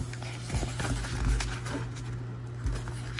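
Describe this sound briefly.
A sheet of paper being folded and creased by hand on a hard tabletop: irregular rustles, swishes and sharp taps as the folds are pressed flat, over a steady low hum.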